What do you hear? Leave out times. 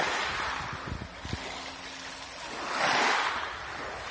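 Small Black Sea waves washing onto a pebble beach.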